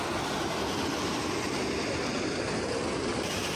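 Shallow mountain river rushing over rocks and small rapids: a steady rush of water that grows gradually louder.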